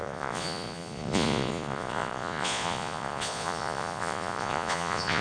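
Table tennis balls clicking off bats and tables, irregular sharp ticks about once or twice a second, from rallies on several tables at once.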